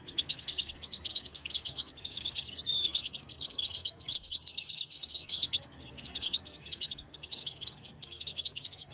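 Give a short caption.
European goldfinch singing: long runs of rapid, high twittering, broken by a few short pauses.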